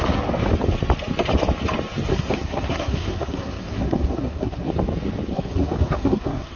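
Heavy diesel earthmoving machinery running under load, with irregular knocks and clanks. Wind buffets the microphone.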